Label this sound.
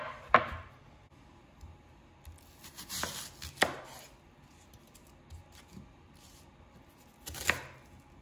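knife chopping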